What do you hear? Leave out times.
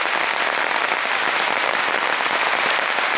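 Steady rain falling, an even hiss of drops that holds level throughout.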